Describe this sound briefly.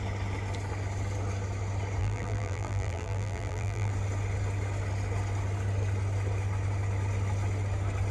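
A steady low mechanical hum, like an engine or motor running at a constant idle, holding unchanged throughout, with a few faint high chirps over it.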